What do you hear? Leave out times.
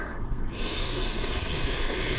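A person breathing close to a microphone.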